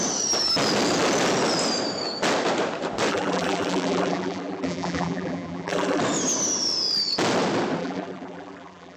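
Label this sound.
fireworks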